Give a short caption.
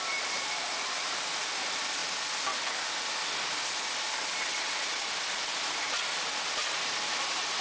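Steady, loud hissing din of a steel rebar mill's counting and bundling line as steel bars run into the collecting pocket.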